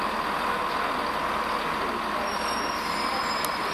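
Class 43 HST power car passing close by, its diesel engine running under power: a loud, steady drone with a strong high hum.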